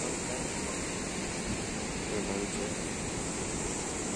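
Churning water rushing out below a dam, a steady, even rush of noise.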